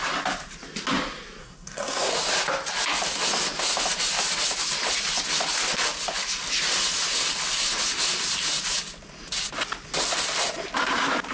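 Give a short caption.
A cloth on a handle scrubbed around inside an engine cylinder bore, wiping out the oily sludge left by honing.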